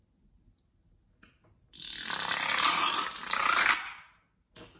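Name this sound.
balloon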